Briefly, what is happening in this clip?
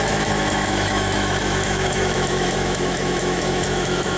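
MZ TS125's single-cylinder two-stroke engine running.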